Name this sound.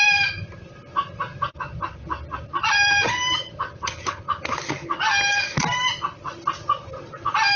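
chicken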